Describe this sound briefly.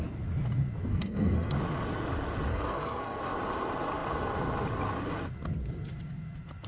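A drilling machine running with a twist drill cutting into a steel bar, re-drilling at a slightly larger diameter a hole that drifted off position. The cutting sound grows louder in several long stretches and drops back between them.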